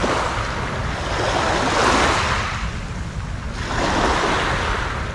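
Water washing against the shore in slow swells, rising and falling twice, with a steady rumble of wind on the microphone.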